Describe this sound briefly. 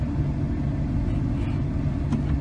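Off-road 4x4's engine running at steady low revs, heard from inside the cab.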